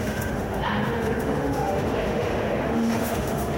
Uni, Salzburg, Österreich - In einem Torbogen
Stimmen, Schritte, Passage eines Velos. Jemand telefoniert.